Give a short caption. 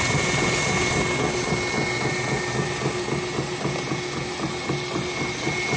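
Sanwa MKS 200S label rewinder running steadily, its winding motor and rollers whirring with a fast fluttery rattle as the printed label web winds from roll to roll, over a faint steady whine.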